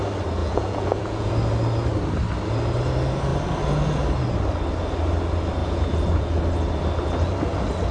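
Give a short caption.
Jeep Wrangler JL engine running while driving.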